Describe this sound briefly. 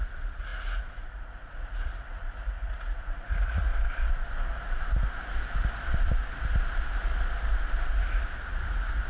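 Wind buffeting the microphone of a body-worn camera on a fast ski descent, with skis hissing and scraping over packed snow.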